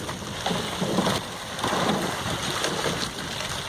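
Splashing and rushing water from the oars and hull of a coxed rowing eight passing close by, with wind rumbling on the microphone.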